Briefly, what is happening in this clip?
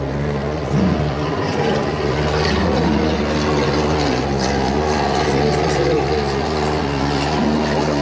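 Steady low engine drone of a plane overhead.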